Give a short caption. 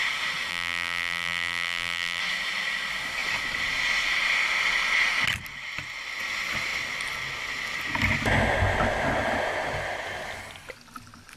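Underwater sound through a camera housing: a steady hiss and hum with faint steady high whining tones.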